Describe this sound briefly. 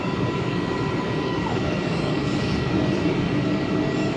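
R142A subway car pulling out and running through the tunnel: wheels rumbling and clattering on the rails.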